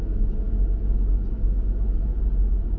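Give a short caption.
Steady low road rumble of a car being driven, its tyre and engine noise strongest in the deepest bass.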